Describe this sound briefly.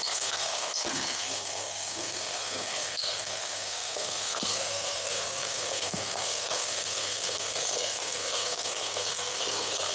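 An egg paratha sizzling in hot oil in a kadai.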